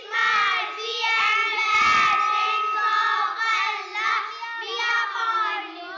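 Children singing together, several voices at once, with a steady high tone held under the first half.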